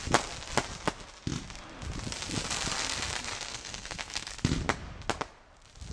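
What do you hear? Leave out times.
Consumer firework battery firing.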